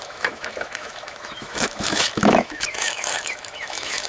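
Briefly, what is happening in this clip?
Plastic sleeve around a bunch of cut roses crinkling and rustling as it is handled.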